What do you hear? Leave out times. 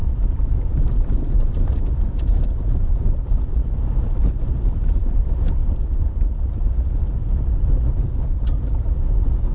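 Off-road vehicle driving a rough dirt mountain road: a steady low rumble of engine and tyres, with scattered light ticks and rattles.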